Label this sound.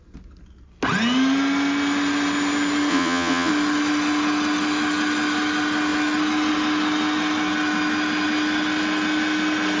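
meat grinder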